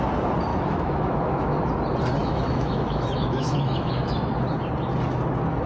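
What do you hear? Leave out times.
Steady outdoor rumble of road traffic.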